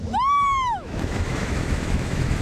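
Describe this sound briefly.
Wind rushing over the microphone as a slingshot ride's capsule is flung upward.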